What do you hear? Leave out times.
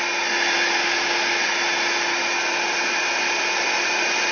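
A Revlon 500-watt styling-brush hair dryer runs continuously, blowing air to push wet alcohol ink across plastic. It is a steady rush of air with a low hum and a faint high whine, swelling a little louder now and then.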